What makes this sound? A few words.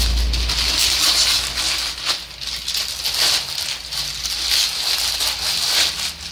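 plastic bag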